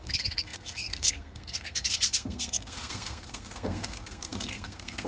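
Crinkly plastic wrapper of a KitKat bar rustling as it is handled and turned over in the hands, in quick irregular crackles.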